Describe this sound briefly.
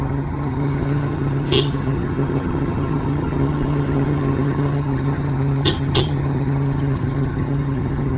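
Yamaha FZS V3 motorcycle's single-cylinder engine running steadily under way, with short horn toots.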